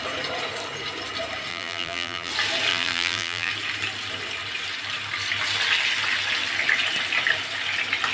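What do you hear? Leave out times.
Marinated fish pieces sizzling in hot oil in a nonstick frying pan. The sizzle grows louder as more pieces go into the oil.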